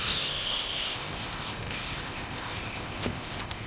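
Soft crinkling and rustling of disposable plastic gloves as hands pull apart boiled chicken on a platter, over steady outdoor background noise.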